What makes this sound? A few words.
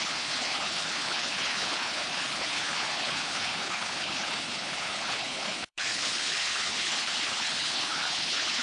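ocean surf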